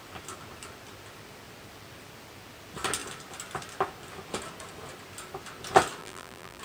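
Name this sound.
birdcage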